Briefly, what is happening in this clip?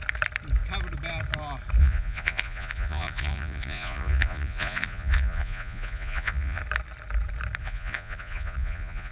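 Kayak paddling in rain: the paddle blades splash through the water stroke after stroke while drops tick sharply against the camera housing and gusts buffet the microphone.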